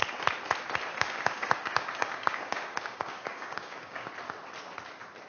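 Audience applauding, many hands clapping, the applause dying away near the end.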